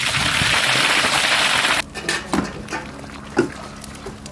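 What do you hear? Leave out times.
A loud rush of liquid splashing into a large cooking cauldron, as soaked wheat and water are poured in from a metal basin.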